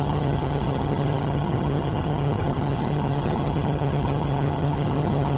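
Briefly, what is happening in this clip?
Interior sound of a 2004 Neoplan AN459 articulated transit bus with its Caterpillar C9 ACERT diesel, heard from the rear seats. The engine runs steadily at an even level.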